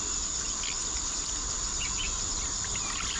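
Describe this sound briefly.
Swollen, fast-flowing river water running steadily, with scattered short splashes and knocks as a shark is rinsed and cut at the water's edge. A steady high insect drone runs underneath.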